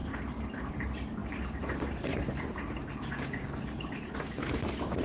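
Loose sheets of thin printed paper being handled and turned over, rustling and crackling, with the sharpest crinkle about two seconds in and a cluster of rustles near the end.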